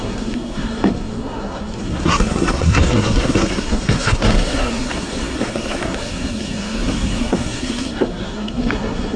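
Norco Torrent steel hardtail mountain bike rolling along a dirt singletrack: steady tyre and rolling noise with scattered knocks and rattles from the frame and drivetrain over bumps and roots, loudest about two and a half to four and a half seconds in.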